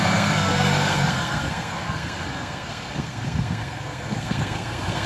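Tractor engine running with a steady hum that fades after about a second and a half, leaving mostly wind noise on the microphone.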